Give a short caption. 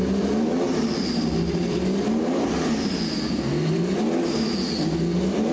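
Porsche 935/78 'Moby Dick' race car's twin-turbocharged flat-six being blipped over and over.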